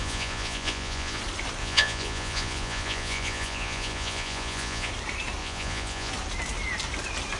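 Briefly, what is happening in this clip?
Steady rain falling, with individual drops striking close by.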